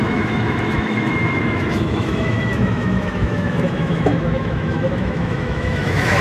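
Steady vehicle rumble and road noise heard by a passenger aboard an open-sided rickshaw moving along a street, with a louder rushing swell near the end.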